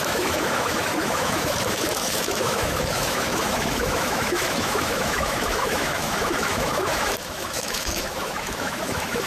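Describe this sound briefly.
Small rocky stream running steadily, water trickling and splashing over stones.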